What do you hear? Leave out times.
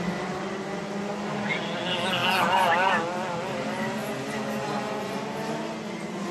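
Two-stroke racing kart engines running, their high buzzing notes rising and falling in pitch as they work through the corners.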